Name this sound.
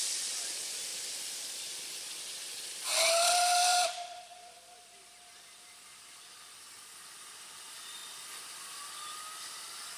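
steam locomotive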